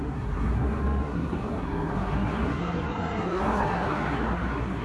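Road traffic at a busy street crossing: a steady low rumble of engines. A vehicle passing close by swells up about three seconds in and fades about a second and a half later.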